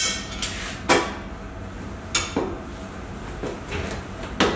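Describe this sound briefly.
A string of separate clunks and knocks from handling a lifting trolley with a fold-up metal step platform, as someone steps on and off it and sets cardboard boxes on steel shelving.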